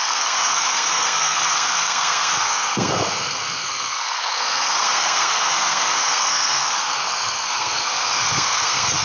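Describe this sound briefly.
Electric compound miter saw running with its blade spinning, making a series of crosscuts through wooden boards; the high whine changes with each pass of the blade through the wood. A few short knocks come between the cuts.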